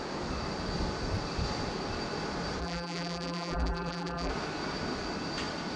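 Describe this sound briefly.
Airliner jet engines running, with heavy wind buffeting on the microphone.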